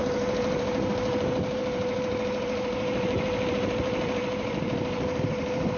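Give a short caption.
Engine of a wooden river ferry boat running steadily under way, a loud even drone holding one pitch.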